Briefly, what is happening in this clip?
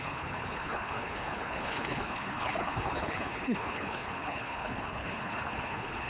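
A bowfishing bow shot.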